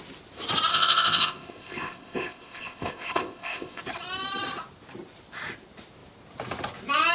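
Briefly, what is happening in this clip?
Zwartbles lambs bleating.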